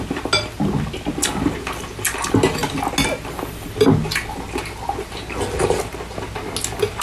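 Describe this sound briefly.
Two people eating rice-noodle soup: scattered light clicks of chopsticks and spoons against glass bowls and wet slurps of noodles and broth.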